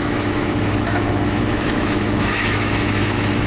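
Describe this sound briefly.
Breaded pork chops sizzling steadily in oil in a frying pan, with a few light clicks of a fork against the pan.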